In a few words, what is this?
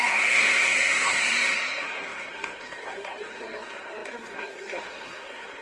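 horn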